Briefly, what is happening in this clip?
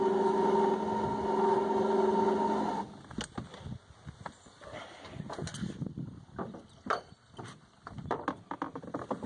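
Boat motor running steadily.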